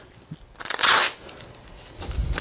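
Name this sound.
packing tape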